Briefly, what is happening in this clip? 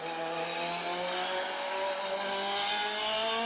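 Open-cockpit sports prototype race car's engine accelerating past at high revs, its note climbing steadily and getting louder.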